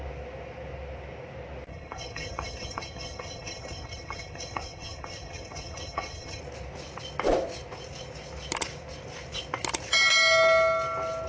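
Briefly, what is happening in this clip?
Whole spices and almonds being dry-roasted and stirred with a wooden spatula in a nonstick kadai: light scraping and rattling clicks over a steady low hum.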